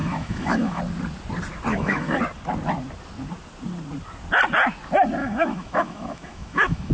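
Dogs play-fighting, with low wavering growls throughout and short sharp barks: two close together about halfway through, another just after, and one more near the end.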